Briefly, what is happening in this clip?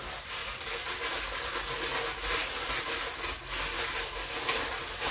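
Packaging rustling and crinkling as statue parts are unwrapped, a steady hissy rustle broken by many small crackles and a few light knocks.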